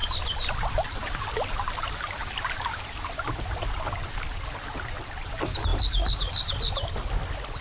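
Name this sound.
water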